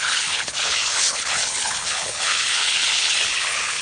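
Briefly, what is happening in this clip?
Lawn sprinklers spraying with a steady hiss that wavers in tone now and then, with short knocks and rustles from dogs moving through the spray close by.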